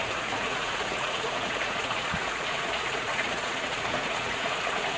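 Small forest stream trickling steadily into a pool: an even, low hiss of running water.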